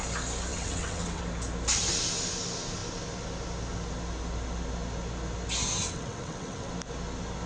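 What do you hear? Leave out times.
Stainless-steel toilet in an M7 commuter railcar's restroom flushing, with several hissing spurts of water rinsing the bowl.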